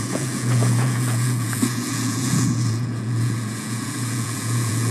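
A green ball smoke bomb burning inside a hollowed pumpkin, giving off a steady hiss as it pours out smoke, over a steady low hum.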